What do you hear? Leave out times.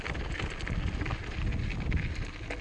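Mountain bike tyres rolling fast over a loose gravel track, giving a continuous crackling crunch with small rattles from the bike, over a low rumble of wind on the microphone.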